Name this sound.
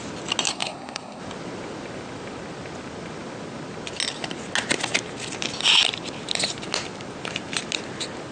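phone casing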